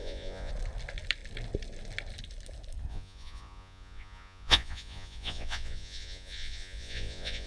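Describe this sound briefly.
Underwater water noise with scattered clicks and crackles throughout.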